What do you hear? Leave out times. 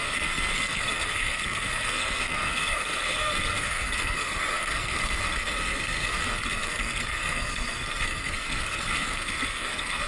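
Dog sled runners gliding over packed snow, a steady hiss that stays even throughout.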